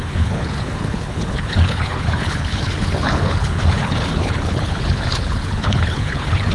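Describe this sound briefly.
Surfski paddle strokes splashing into the water one after another, over a steady low rumble of wind on the microphone and water rushing along the hull of the Epic V10 Sport surfski.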